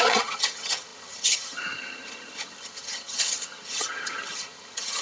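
Handling noise of a hand tool and a plastic pipe being worked together: a sharp clatter just after the start, then scattered clicks, scrapes and rustles.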